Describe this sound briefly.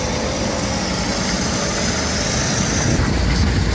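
Road vehicles running, a low steady engine hum and rumble under road noise.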